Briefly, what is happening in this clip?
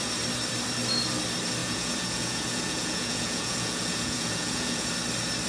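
A treadmill belt and motor running steadily, with the electric motors of two Lego Technic Powered Up cars driving on it, make a continuous whirring hum with a few steady whine tones.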